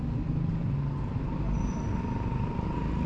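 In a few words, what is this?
vehicle engine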